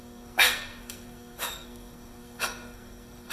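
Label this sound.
breathing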